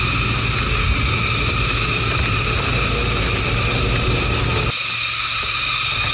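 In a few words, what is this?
car engine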